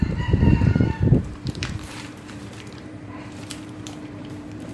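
A rooster crows once, about a second long, near the start. Crinkling and light clicks of plastic packaging being handled follow.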